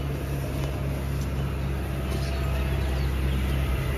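Steady low motor rumble, like an engine running, growing slightly louder toward the end.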